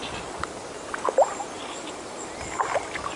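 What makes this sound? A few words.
fish handling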